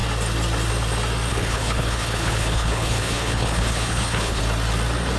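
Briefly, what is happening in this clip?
Steady low engine idling drone from an RC cable excavator.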